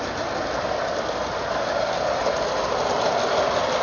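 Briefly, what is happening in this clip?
Gauge 1 model goods train running on garden track.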